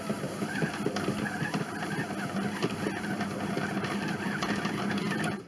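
Monsieur Cuisine Connect kitchen robot running its motor while working bread dough in the steel bowl, with irregular knocking and rattling as the machine shifts on the counter; it stops abruptly about five and a half seconds in.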